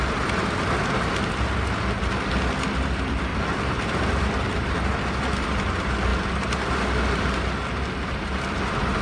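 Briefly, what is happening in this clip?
Steady rain falling on a window and roof, a continuous even hiss of drops with a low rumble underneath.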